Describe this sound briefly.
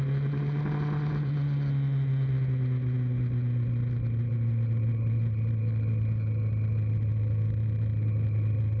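2003 Kawasaki Z1000's inline-four engine heard from the bike while riding, running at a steady cruise.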